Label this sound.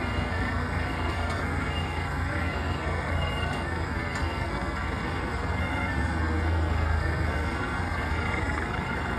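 reversing alarm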